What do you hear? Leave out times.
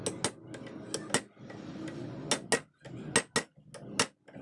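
Steel tube being tapped with a hammer to drive a new sealed ball bearing onto the armature shaft of a Makita 9553B angle grinder.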